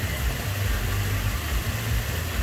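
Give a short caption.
Continuous low rumble under an even hiss of falling water from a small pond waterfall.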